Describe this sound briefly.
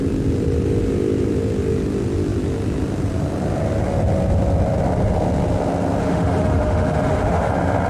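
A microlight's small two-stroke engine and propeller running steadily in flight.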